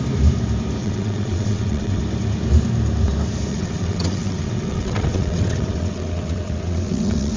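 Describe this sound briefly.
Off-road 4x4 engine running at low revs, rising and falling slightly as the vehicle creeps along a trail, heard from inside the cabin.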